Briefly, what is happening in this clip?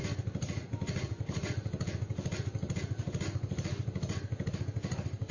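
Car engine running steadily at idle through a homemade stainless-steel pipe exhaust, with a fast, even pulsing exhaust note from the tailpipe.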